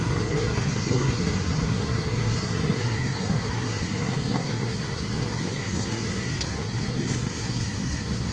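Steady outdoor background rumble, heaviest in the low end, with a faint steady high tone over it and a few faint ticks.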